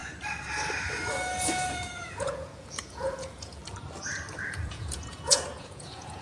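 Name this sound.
rooster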